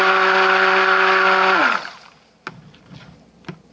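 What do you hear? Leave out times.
Immersion stick blender running steadily in soap batter.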